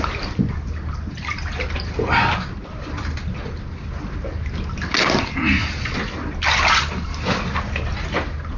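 Water sloshing and splashing as a person wades chest-deep and works under a raft, with louder splashes about four and a half and six and a half seconds in.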